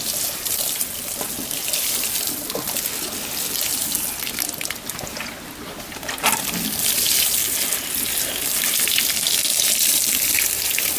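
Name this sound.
watering can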